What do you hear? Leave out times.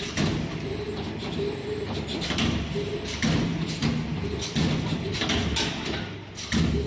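CNC rebar stirrup bending machine running.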